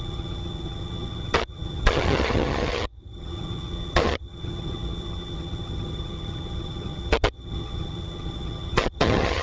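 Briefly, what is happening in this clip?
Extra 300L's Lycoming six-cylinder engine and propeller running steadily at cruise power, heard loud from the cockpit.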